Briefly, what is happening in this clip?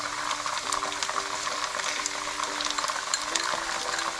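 Ground chilli paste frying in hot oil in a wok with garlic, ginger and onion: a dense, crackling, bubbling sizzle.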